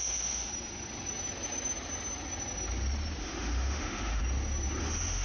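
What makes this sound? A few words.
car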